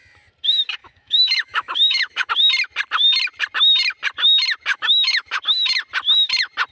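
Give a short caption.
Female grey francolin calling.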